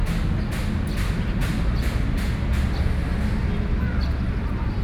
Holiday parks, Traffic Sound, Birds
Sony PCM D50+ Soundman OKM II